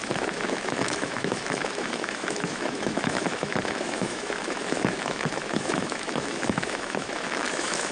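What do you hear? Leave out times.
Heavy rain falling.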